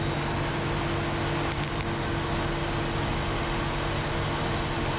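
Steady mechanical hum with an even rushing noise and a constant low drone, the background running of kitchen machinery such as ventilation or refrigeration.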